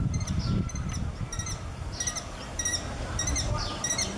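Common kestrels calling: short, high calls repeated about once or twice a second, over a low rumble that is strongest in the first second.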